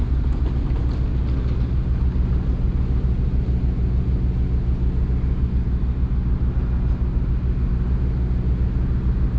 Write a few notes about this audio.
soundmap: köln/ nrw, kuehlwagen für getränke beim ausladen, brummen des generators, rollen, scheppern der kästen, passanten, morgens, project: social ambiences/ listen to the people - in & outdoor nearfield recordings, projekt klang raum garten